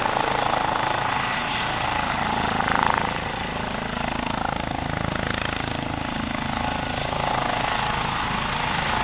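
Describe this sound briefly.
Airbus Helicopters EC135 P2+ with twin Pratt & Whitney Canada PW206B turboshaft engines, running at take-off power as it lifts off the grass and hovers low. Steady turbine and rotor noise.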